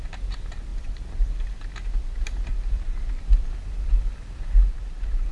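Low rumble on a dirt bike rider's helmet camera as the bike moves off along a gravel trail, with scattered light clicks and knocks and a few louder swells.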